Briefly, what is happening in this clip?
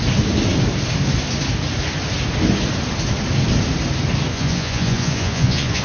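Heavy rain drumming on a tin roof in a steady patter of drops.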